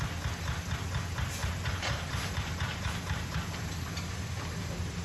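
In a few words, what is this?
excavator engine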